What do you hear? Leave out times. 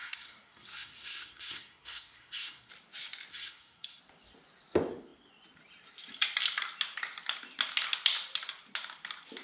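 Aerosol spray paint can being shaken.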